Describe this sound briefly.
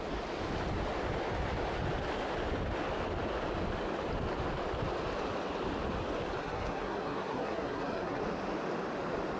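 River water rushing steadily.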